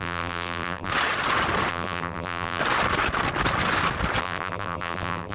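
Strong gusty wind buffeting the microphone: a loud, rough rush that swells and dips in gusts.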